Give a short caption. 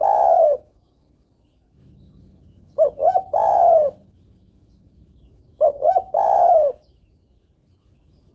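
Female spotted dove cooing to call a male.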